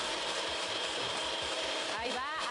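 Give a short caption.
A Hamilton Beach electric hand mixer runs steadily at high speed, its beaters whipping chilled cream in a glass bowl until it thickens.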